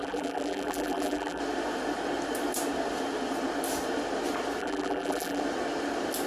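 Fresh leafy greens being picked over by hand: several short, sharp snaps and crackles as leaves and tender stalks are torn off, over a steady background hiss.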